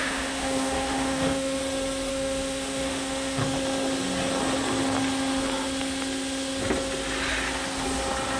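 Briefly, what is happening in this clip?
Factory machinery running with a steady, even hum over a bed of mechanical noise. Short hisses break in a few times.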